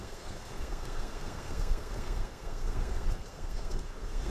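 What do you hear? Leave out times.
Water poured from a plastic bottle into a metal kettle on a canister stove, over a steady low rumble.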